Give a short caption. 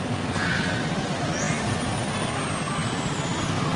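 Steady low rumbling background noise.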